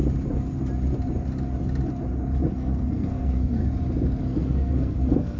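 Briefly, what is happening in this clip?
Car driving slowly over a rough dirt road, heard from inside the cabin.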